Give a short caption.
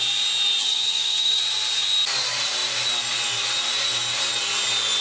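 A small rotary tool's abrasive wheel grinding the steel edge of a meat cleaver, its motor pitch repeatedly dipping and recovering.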